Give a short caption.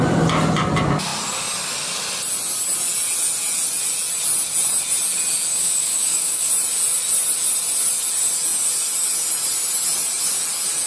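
Handheld electric angle grinder grinding the edge of a forged steel billhook blade.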